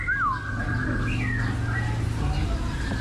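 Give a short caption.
Several cage birds chirping, whistling and trilling in short phrases.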